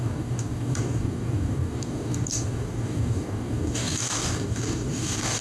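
A few faint ticks, then two soft rustling swells as a tabby cat rolls and wriggles on its back on carpet, its fur brushing the pile.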